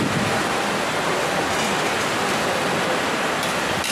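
Chef's knife slicing through cooked pork belly on a wooden cutting board, over a steady background hiss, with a light tap of the blade on the board near the end.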